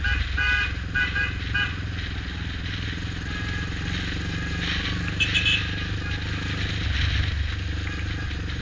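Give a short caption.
Quad bike engine running steadily at cruising speed.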